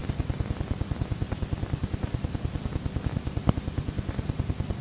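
Background noise of an old home tape recording with no singing on it: a rapid, even low throb of about ten pulses a second under a steady thin high-pitched whine, with a sharp click a little over halfway through.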